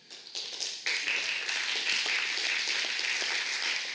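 Audience applauding, the clapping building over the first second, then holding steady and loud.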